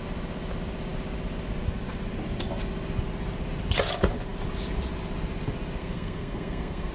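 Industrial sewing machine's motor humming steadily while idle, with a brief scratchy rustle about four seconds in.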